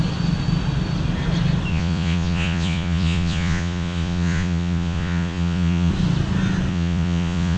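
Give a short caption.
Outdoor garden ambience: birds calling and chirping at scattered moments over a steady low hum.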